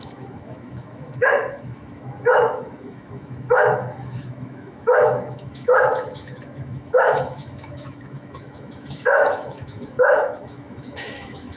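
A dog barking, eight single barks about a second apart with a pause in the middle, each ringing briefly off the hard walls of a shelter kennel.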